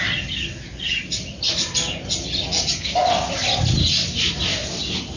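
Small birds chirping on and off, with a soft low thud about three and a half seconds in as a metal pan of wheat chaff is tipped onto a heap of soil.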